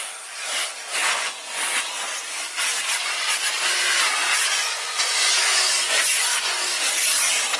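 Henry Numatic vacuum cleaner running, its nozzle sucking and rubbing over a car's carpet floor mat. A hiss of rushing air dips and surges in the first couple of seconds, then steadies.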